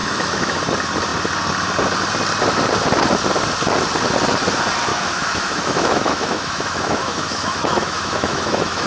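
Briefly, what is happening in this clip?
Motorcycle riding at road speed, heard from the bike itself: steady engine and road noise with wind rushing and buffeting the microphone in frequent irregular gusts.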